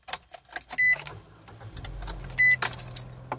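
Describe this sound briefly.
Keys jangling.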